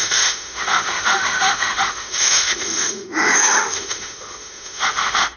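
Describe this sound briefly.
Recorded German Shepherd sound of Google's 3D animal feature: quick, even panting, broken by a few short, louder barks.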